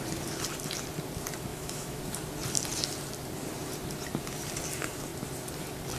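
Spatula stirring slivered almonds through melted chocolate in a small bowl: soft, intermittent scraping with light clicks.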